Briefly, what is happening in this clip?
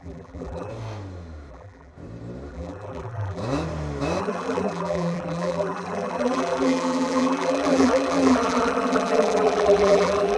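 Rally car engine heard from inside the cabin.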